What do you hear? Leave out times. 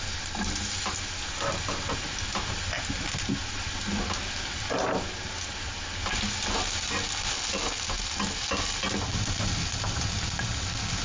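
Sliced eggplant, green beans, mushrooms and garlic sizzling steadily as they fry in a cast-iron skillet, with scattered clicks and scrapes as they are stirred.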